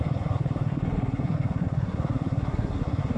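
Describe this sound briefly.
Motorcycle engine running steadily at a low, even speed, heard from the bike being ridden.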